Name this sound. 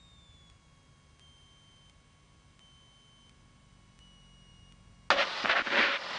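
airplane engine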